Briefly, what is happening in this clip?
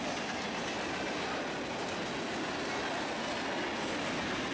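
Freight locomotive air horn sounding a chord in separate blasts.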